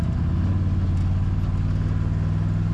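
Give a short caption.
Can-Am Maverick side-by-side's engine running under way.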